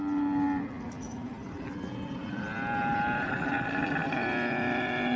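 Camel bellowing: one long, rumbling call that runs on without a break, with a higher wavering tone joining about two and a half seconds in.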